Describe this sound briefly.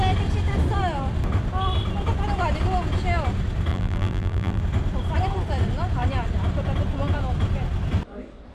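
Auto-rickshaw engine running with a steady low rumble under voices talking.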